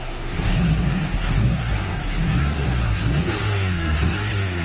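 Car engine revving repeatedly, its pitch rising and falling again and again, as the car moves off.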